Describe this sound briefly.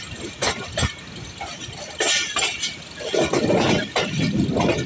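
Moving passenger train clattering: irregular sharp metallic knocks, clinks and rattles.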